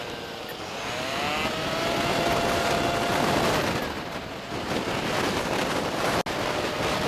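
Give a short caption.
Motorcycle engine running on the move, its pitch rising and falling several times with the throttle, over wind rushing past the microphone.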